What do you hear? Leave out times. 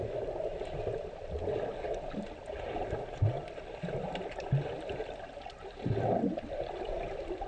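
Underwater water noise heard through a submerged camera: a steady muffled rushing with scattered short knocks and thumps.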